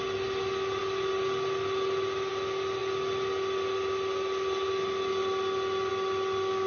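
Electric hand mixer running at one steady speed, its beaters working chunks of butter in a stainless steel bowl: a constant motor whine with a steady hum beneath.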